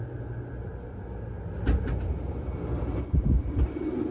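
Steady low hum of machinery in a boat cabin, with a sharp knock about two seconds in, a few low thuds, and a sharp click near the end, like a cupboard or door being handled.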